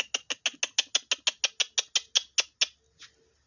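A caged green parrot giving a fast run of short, sharp calls, about seven a second, which slows slightly and stops about two and a half seconds in.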